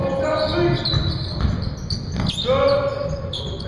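A basketball bouncing on a hardwood gym floor during play, with sharp impacts scattered through, echoing in a large hall. Players' voices call out twice, the second time longer.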